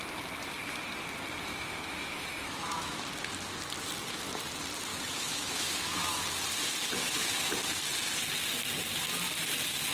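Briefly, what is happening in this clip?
Food frying in a pan on a gas hob.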